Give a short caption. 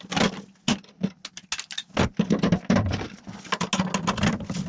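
Hand pop-rivet gun being squeezed to set rivets in a thin aluminium box. An irregular string of sharp metal clicks and clacks, with the sheet aluminium rattling.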